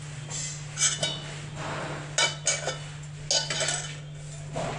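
Stainless steel kitchenware clinking as a handled mesh strainer is set across a steel pot: a few light metal knocks, with three sharp clinks between about two and a half and three and a half seconds in.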